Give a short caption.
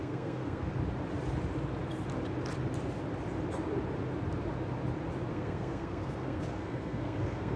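Steady hum of a room fan.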